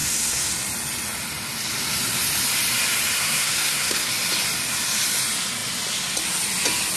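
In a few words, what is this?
frying food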